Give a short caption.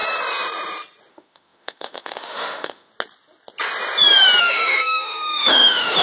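Whistling bottle rockets going off in a fire pit: many overlapping whistles falling in pitch, with pops and crackling. They come in three bursts.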